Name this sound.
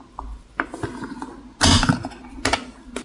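hair dryer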